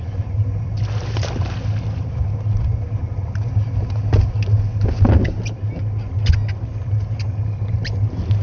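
A hooked bass splashing at the surface beside a bass boat as it is fought in and landed: a run of short sharp splashes and knocks, the loudest about five seconds in, over a steady low motor hum.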